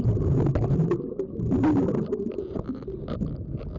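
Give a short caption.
Underwater recording of a diver breathing through a regulator.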